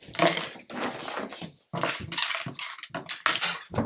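Golden retriever mouthing and chewing a plastic frisbee: a run of crunching, scuffing noises in several chunks of about a second each.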